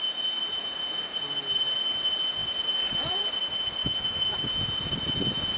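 A pig grunting and snuffling in low, irregular bursts, which grow denser and louder in the last couple of seconds. Behind it runs a steady high-pitched whine on two tones.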